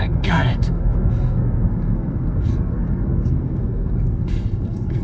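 Steady low road rumble inside a moving car's cabin, with a few short wet sounds of a corgi licking at a plastic cup.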